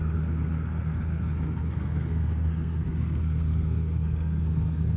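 Combine harvester's diesel engine running steadily while it cuts and threshes rice, a constant low drone.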